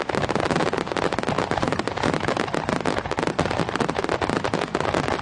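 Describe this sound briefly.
Dense fireworks barrage: many aerial shells bursting and ground-level mines firing in a continuous rapid crackle of bangs too close together to separate.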